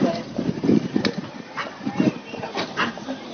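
A man crying out loud in short, broken bursts of sobbing.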